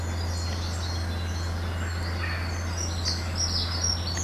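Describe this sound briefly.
Small birds chirping in short high calls scattered throughout, over steady outdoor background noise.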